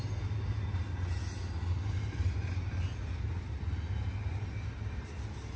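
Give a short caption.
Freight train rolling past: a steady, loud rumble of wheels on rail.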